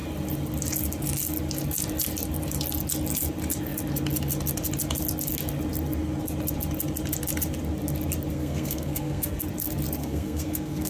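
Hands squeezing and rolling a raw minced-beef mixture into a log, making soft, wet, sticky clicks and squelches, quick and irregular, over a steady low hum.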